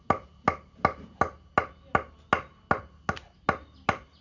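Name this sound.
block tapping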